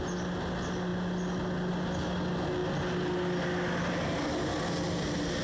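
TGV Réseau Duplex electric power car pulling out at low speed and passing close by: a steady mechanical hum with low, even tones. A brighter, higher sound joins about three and a half seconds in as the power car draws level.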